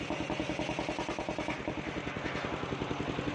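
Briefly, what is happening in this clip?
Engine-driven portable circular sawmill running steadily, its large circular blade cutting planks as the boards are pushed through.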